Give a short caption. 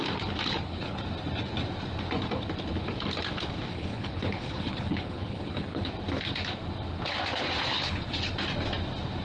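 A flour bag rustling in bursts as flour is tipped into an empty stainless-steel stand-mixer bowl, with scattered light clicks and knocks from handling, over a faint steady hum.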